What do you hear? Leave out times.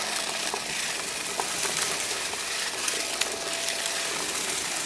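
Shark vacuum running over carpet: a steady, loud rush of air from the motor, with frequent ticks and rattles of confetti and grit being sucked up through the nozzle.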